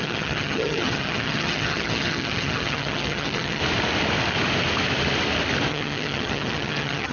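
Steady outdoor background hiss, like light rain or wind, with a faint short pitched call about half a second in. It turns quieter just before the end.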